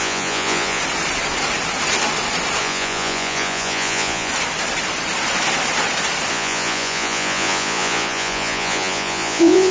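Strong wind rushing steadily through the trees. From about nine seconds in, a louder wavering hum is heard over it.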